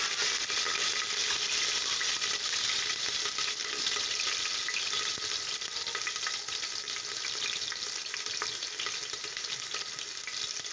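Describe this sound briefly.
Cumin seeds and chopped green chillies sizzling in hot oil in an aluminium pressure cooker, the sizzle slowly fading.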